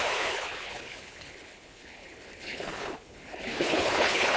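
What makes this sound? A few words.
waves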